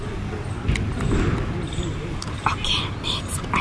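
Close-miked ASMR hand sounds: a few soft thuds, then from about halfway a run of crisp clicks and crackles as fingers work in a plastic bowl.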